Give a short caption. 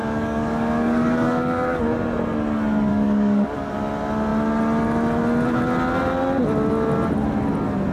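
A motorcycle engine being ridden hard through the gears. Its pitch climbs and falls over and over, with sudden jumps at the gear changes.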